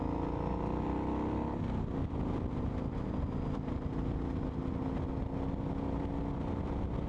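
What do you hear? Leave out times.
Kawasaki Vulcan 2000's 2-litre V-twin engine running under way, its pitch climbing several times as the bike accelerates.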